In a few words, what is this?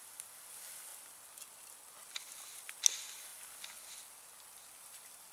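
tongs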